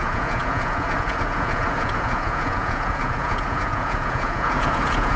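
Large antique belt-driven circular saw bench and its drive running, a steady mechanical noise with a low rumble underneath.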